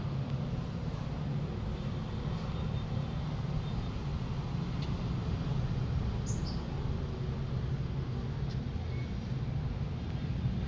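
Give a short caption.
Road traffic rumble.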